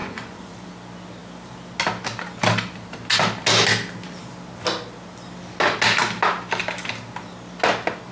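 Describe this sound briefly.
D-cell batteries being pressed into the hard plastic battery compartment of a Hot Wheels motorized track base: about twenty irregular sharp clacks and clicks, over a low steady hum.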